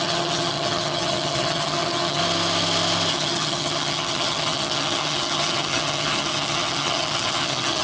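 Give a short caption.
Electric mixer grinder (mixie) running at one steady speed, blending ripe papaya pieces with their skin, a little water and palm sugar into a thick juice.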